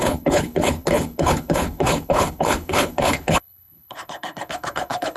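Stiff metal putty knife scraping crosshatch lines into old, dusty cementitious wall backing, to rough up the surface and loosen flaky material. Even strokes about four a second, then a short break about three and a half seconds in, then lighter, quicker strokes.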